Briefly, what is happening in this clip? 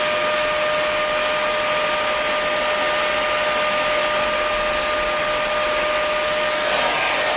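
Parlux 3500 hair dryer blowing steadily, a rush of air with a steady whine from its fan.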